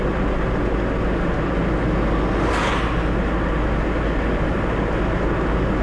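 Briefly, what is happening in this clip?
Steady road and engine noise of a Mercedes-Benz car driving at speed, heard from inside the car, with the brief whoosh of oncoming cars passing several times.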